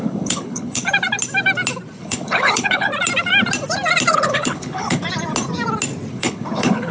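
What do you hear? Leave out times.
A sledgehammer striking the top of a steel bar held upright on a steel block.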